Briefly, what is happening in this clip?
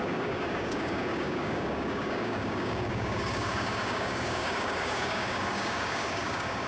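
Steam train passing close below on the Folkestone Harbour branch, headed by the three-cylinder Bulleid light Pacific 34067 Tangmere: a loud, continuous din of coaches running on the track and locomotive exhaust.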